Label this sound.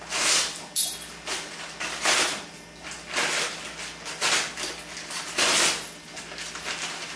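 wrapping paper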